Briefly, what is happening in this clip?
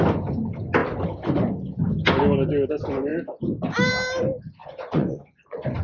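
Indistinct voices talking.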